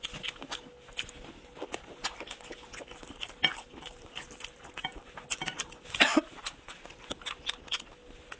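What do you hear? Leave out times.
A person chewing and biting food close to the microphone, with irregular clicks and taps of chopsticks against plates and bowls. A faint steady hum runs underneath.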